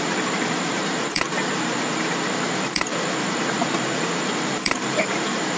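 Three sharp single clicks of a computer mouse button, about a second and a half to two seconds apart, over a faint steady hiss.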